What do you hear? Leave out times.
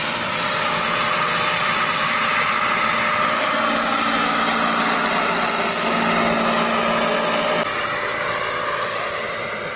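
Scale model tandem-rotor helicopter, a CH-46 Sea Knight replica, running its motors with a steady whine and the whoosh of its rotor blades.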